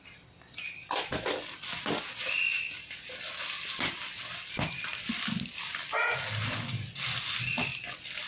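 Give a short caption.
Thick black plastic parcel wrapping crinkling and rustling as it is gripped and pulled open by hand.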